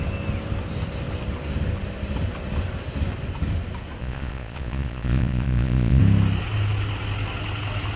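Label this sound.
vehicle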